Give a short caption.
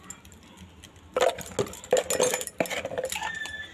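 Metal cooking utensils clinking and clattering: a steel plate used as a lid and an aluminium pot being handled.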